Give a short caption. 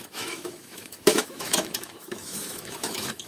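Folding sheet-metal camping stove being unfolded and handled: scattered metallic clanks and knocks as its hinged panels are swung and set.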